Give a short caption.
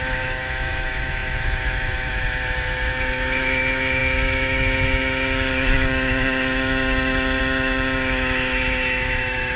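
Small two-stroke engine of a 1970s Fantic TI sports moped running under way.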